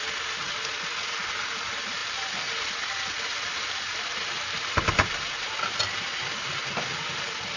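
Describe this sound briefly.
Chicken pieces sizzling in oil in a non-stick frying pan, a steady hiss, while being stirred with a wooden spatula.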